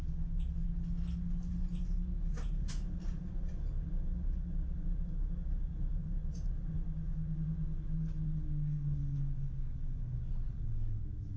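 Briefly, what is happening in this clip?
PESA Swing low-floor tram running on narrow-gauge track: a steady low rumble of wheels on rails with the hum of the traction motors and scattered clicks over the track.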